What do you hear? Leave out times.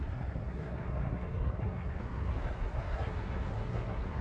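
Wind buffeting the microphone over the steady low rumble of a large ship under way and the rush of water along its hull.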